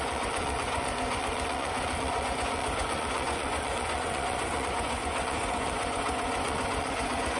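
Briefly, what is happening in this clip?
Kubota RT140 walk-behind tractor's single-cylinder diesel engine running steadily with rapid, even firing beats while it pulls a plough through dry soil.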